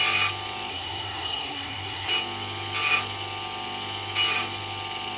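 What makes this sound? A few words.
bench grinder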